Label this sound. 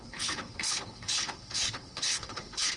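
ratchet wrench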